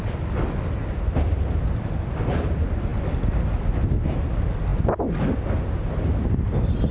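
Wind buffeting the microphone at an open carriage door over the steady rumble of a train running across a sea bridge, with a sharper knock about five seconds in.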